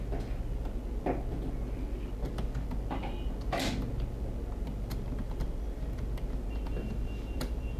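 Computer keyboard being typed on: irregular key clicks, one louder click about three and a half seconds in, over a steady low hum.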